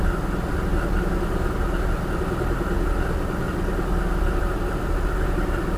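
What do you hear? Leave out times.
Lada Kalina's four-cylinder petrol engine idling from cold in hard frost, heard from inside the cabin.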